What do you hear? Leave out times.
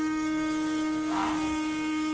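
Brushless electric motor and propeller of an E-flite Carbon-Z Cessna 150 RC plane on a 6-cell battery, run up on a bench thrust check.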